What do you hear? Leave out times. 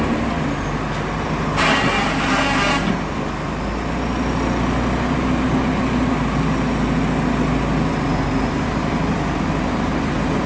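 Diesel engine of a JCB backhoe loader running steadily.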